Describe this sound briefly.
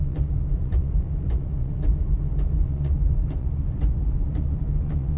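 Ford Ranger 3.0 Power Stroke four-cylinder turbodiesel pickup heard from inside the cab while driving: a steady low drone with a loud, evenly spaced clicking from the manual gear lever and transmission tunnel. The noise seems to come from the gearbox, though the customer's guess of the gearbox turned out to be wrong and its source lies elsewhere.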